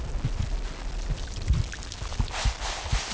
enregistré lor du tournage fleur de sel darnaud selignac
Poitou-Charentes, France métropolitaine, European Union